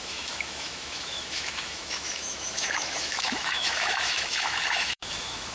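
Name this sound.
water splashing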